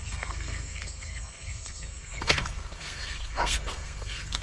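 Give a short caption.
Small birds chirping over a steady low rumble.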